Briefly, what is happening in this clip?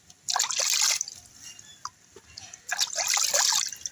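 Water in a plastic basin splashing and dripping as hands rub and scoop it over a kitten's fur during a bath.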